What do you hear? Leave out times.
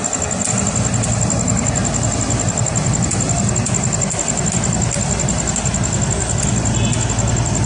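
Engine of a large wooden river cargo boat running steadily as it passes, a low even hum. A faint steady high whine and scattered sharp clicks sit over it.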